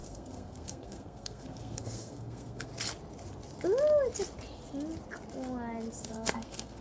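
Paper wrapping crinkling and tearing as it is pulled off by hand, in many small irregular crackles. A child's short rising-and-falling vocal sound about halfway through is the loudest moment, followed by a few brief murmurs.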